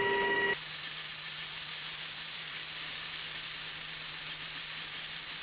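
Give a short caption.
2 kW high-frequency spindle of a DATRON M8Cube CNC mill running at high speed as a small cutter machines an aluminium front panel: a loud, steady whine with several steady tones and a hiss of cutting.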